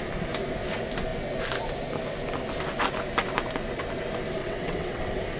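Hush puppies frying in hot oil, a steady sizzle with a few light clicks and pops scattered through it.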